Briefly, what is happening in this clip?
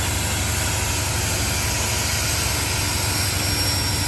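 Rebuilt EMD GP40 diesel locomotive moving off slowly, its engine running with a steady low drone.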